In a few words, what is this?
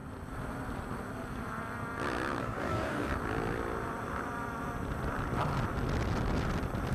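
engine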